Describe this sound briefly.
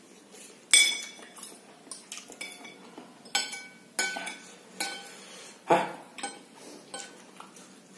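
Metal fork and spoon clinking and scraping against a ceramic plate while gathering noodles, in irregular sharp clinks, a few of them ringing briefly.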